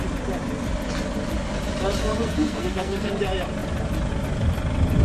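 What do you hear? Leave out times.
Telescopic handler's diesel engine running steadily while it holds a large metal ring up on its boom.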